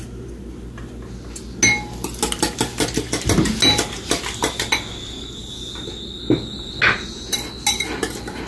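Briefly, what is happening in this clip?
Metal wire whisk beating a thick mayonnaise-based sauce in a bowl, the wires clicking and clinking against the bowl's sides.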